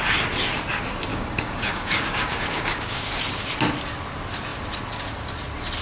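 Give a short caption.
Cardstock being handled, rubbing and sliding over paper and the cutting mat.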